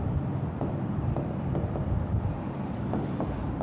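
A stylus writing on the screen of an interactive display: faint, irregular little taps and scratches as the strokes of a word are drawn.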